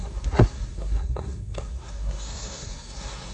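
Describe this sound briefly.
Handling noise in a small steel-walled compartment.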